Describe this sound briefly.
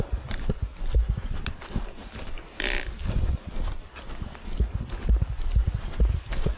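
Footsteps of a hiker walking in hiking shoes on a dirt trail strewn with dry leaves.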